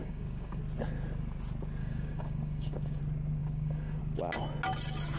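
A vehicle engine idling as a steady low hum, with one sharp click just after the start and a short burst of hiss near the end.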